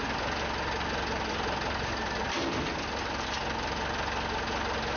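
Forklift engine running at a steady idle.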